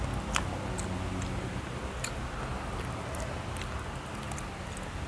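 A child eating ripe Harumanis mango, biting and scraping the flesh off the skin: a few soft, wet mouth clicks over a steady low hum.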